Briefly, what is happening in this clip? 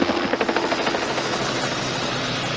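Helicopter approaching.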